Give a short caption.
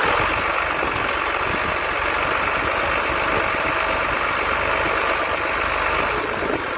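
Heavy diesel farm machinery running steadily, with a few brief knocks.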